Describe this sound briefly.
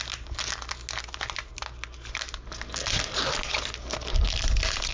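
A Pokémon card booster-pack wrapper crinkling and tearing in the hands as it is ripped open.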